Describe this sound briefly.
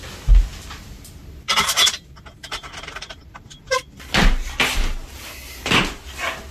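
Objects being handled and set down in a small room: irregular knocks, clicks and rubbing.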